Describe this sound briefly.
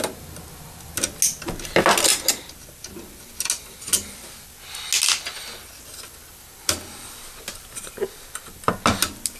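Scattered clicks and light knocks from hand tools and small metal hardware: pliers working threaded standoffs loose and tools set down on the bench.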